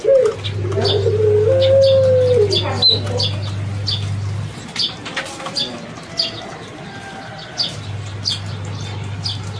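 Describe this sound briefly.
Barbary doves (burung puter) cooing.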